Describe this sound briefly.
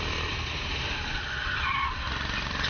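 Racing kart engine heard from onboard, running hard with its pitch climbing and falling as the driver accelerates and lifts through the corners.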